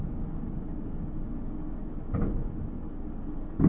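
Fireworks shells bursting in the distance: two booms, one a little past halfway and a louder one near the end, over a steady low rumble.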